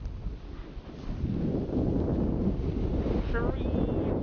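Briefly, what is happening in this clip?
Wind rushing over the microphone of a camera carried downhill by a snowboarder, mixed with the scrape of a snowboard edge over packed snow.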